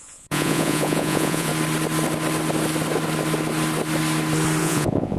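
A steady insect chorus, cut off suddenly under half a second in by a boat's motor running at a steady pitch, with wind rushing over the microphone. About four and a half seconds in, the motor's tones drop away and wind and water noise carry on.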